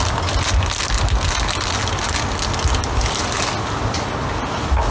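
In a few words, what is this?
packaging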